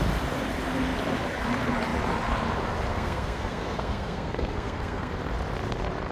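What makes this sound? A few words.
ambient noise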